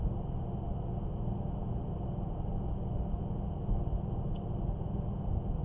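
Steady low rumbling background noise, with a faint high whine above it and a faint click about four and a half seconds in.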